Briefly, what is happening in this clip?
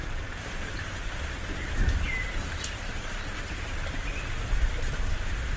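Steady rain falling on a roof, with a low rumble underneath and scattered drops.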